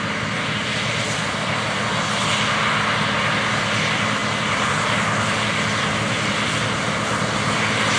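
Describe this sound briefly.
Case IH Axial-Flow combine harvester and the tractor beside it running steadily as the combine cuts wheat and augers grain into the grain cart on the go. A steady engine hum sits under a broad rushing noise, growing gradually louder as the machines come closer.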